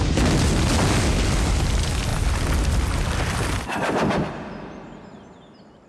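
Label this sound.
explosion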